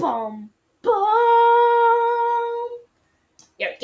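A child's voice: a short falling vocal sound, then about a second in one steady hummed note held for about two seconds.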